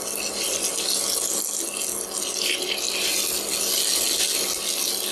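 Garfish pieces sizzling in hot oil and onion masala in a nonstick frying pan, a steady hiss with small crackles, while a silicone spatula turns them.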